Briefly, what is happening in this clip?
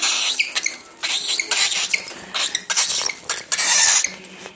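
Cockatiel squeaking and chirping.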